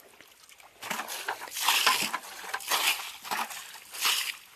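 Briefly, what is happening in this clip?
Muddy water splashing as a plastic bucket is scooped through a shallow puddle and flung out, over and over: bailing water.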